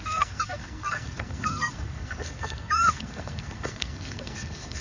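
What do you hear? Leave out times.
Litter of young pocket pit bull puppies squeaking and whimpering while nursing.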